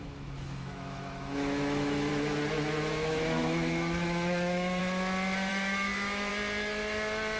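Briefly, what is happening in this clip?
Spec Racer Ford Gen3 race car engine under full racing load.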